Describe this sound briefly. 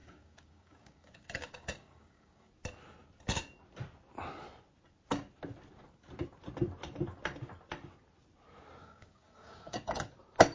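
Metal exhaust header pipes of a Ducati 900SS clinking and knocking against the bike as they are wiggled loose by hand. Scattered taps.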